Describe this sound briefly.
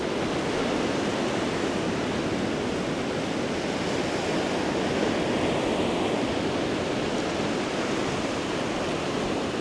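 Small waves breaking and washing up a sandy beach: a steady wash of surf that swells gently now and then.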